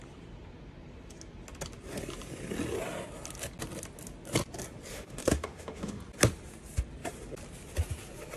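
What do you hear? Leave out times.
Cardboard shipping carton being opened by hand: packing tape slit and torn, with sharp clicks and knocks of the cardboard flaps.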